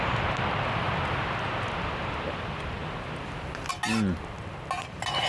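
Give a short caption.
Metal spoon clinking and scraping inside a metal camping cup.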